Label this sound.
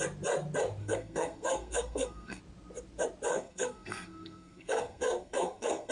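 pencil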